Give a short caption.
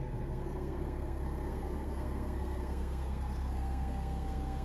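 GolAZ-AKA-5225 city bus engine heard from inside the cabin.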